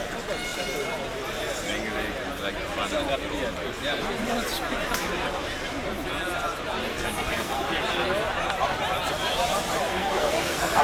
Brüsseler Platz, Köln, Deutschland - midnight ambience
World Listening Day: midnight ambience at Brüsseler Platz, Cologne. Many people are hanging out here in warm summer nights, which provokes quite some conflicts with neighbours.
(live broadcast on radio aporee, captured with an ifon, tascam ixj2, primo em172)
Cologne, Germany, 18 July 2014, ~00:00